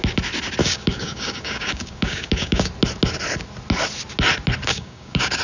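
A stylus tip tapping and clicking on an iPad's glass screen during handwriting, with irregular sharp ticks, a few a second.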